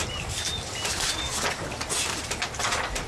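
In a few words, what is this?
bird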